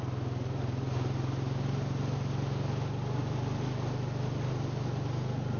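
ATV (quad bike) engine running at a steady, even pitch as the machine moves slowly along a rough, flooded forest track.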